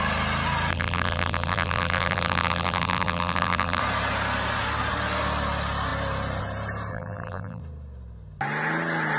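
Pickup truck doing a burnout: the engine is held at steady high revs while the rear tyre spins on pavement, with a loud hiss of tyre noise over it, and the revs fall away about seven and a half seconds in. Near the end it cuts to another truck's engine revving.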